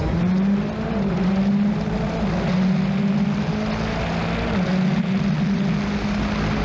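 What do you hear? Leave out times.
Rally car engine running hard at high revs.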